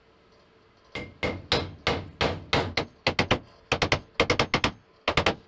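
A mallet striking a tube set over a bearing, driving the bearing into an aluminum bearing tube. The blows start about half a second in and come quickly, some in rapid pairs and triples.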